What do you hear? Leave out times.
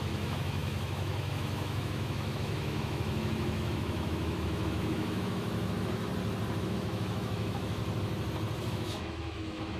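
Ashok Leyland 12-wheel lorry's diesel engine running steadily as the truck descends a ghat road, with a faint engine note that drifts slightly in pitch over a constant hiss.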